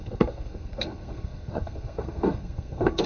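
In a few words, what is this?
sock machine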